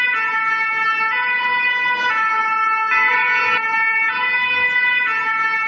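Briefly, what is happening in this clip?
French fire-brigade two-tone siren (the 'pin-pon') alternating evenly between its two notes, with no rise or fall in pitch between them. It keeps going at a steady loudness.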